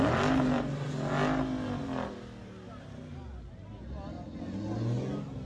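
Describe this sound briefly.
Pickup truck engine revving up and down several times while towing a car stuck in beach sand.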